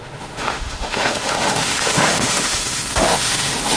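Shoes scraping and sliding down a dusty rock face with loose grit crunching, then a sharp thud of a landing about three seconds in.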